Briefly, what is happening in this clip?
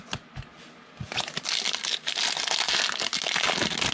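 A foil trading-card pack wrapper being torn open and crinkled by hand: a few light clicks.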